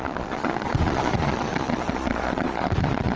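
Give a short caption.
Fireworks display: a dense, continuous run of shell bursts and crackle.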